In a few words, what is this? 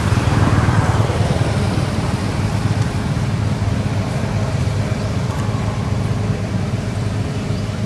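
motor vehicle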